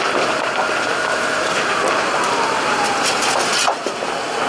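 A large building fire: a steady rushing noise with scattered crackles and pops, and one sharp, loud crack about four seconds in. A faint whining tone slowly rises and then falls behind it.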